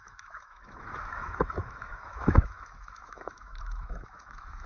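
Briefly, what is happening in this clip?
Sea water sloshing and gurgling around a snorkeler, with a steady hiss and scattered clicks and knocks.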